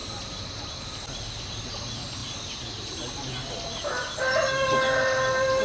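A rooster crowing once: a single long call starting about three and a half seconds in, held steady and dropping in pitch at the end.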